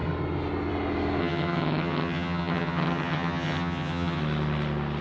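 Single-engine light propeller aircraft flying past with its engine running steadily; the engine note falls slightly in pitch a few seconds in.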